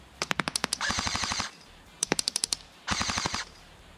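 LCT AK12 airsoft electric rifle fired in two short full-auto bursts. Each burst is answered about a second later by a rapid string of sharp BB hits on the target plate 50 m away, and a third string of hits opens the stretch.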